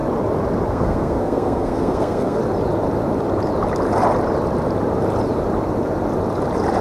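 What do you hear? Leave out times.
Steady rushing noise of water washing against shore rocks, with wind on the microphone.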